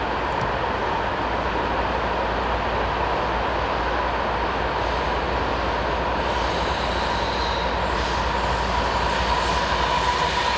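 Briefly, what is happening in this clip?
Freight train passing on the mainline: steel wheels running on the rails in a loud, steady rush of noise.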